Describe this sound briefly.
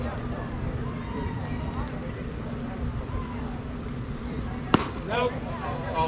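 Chatter of voices around a youth baseball diamond.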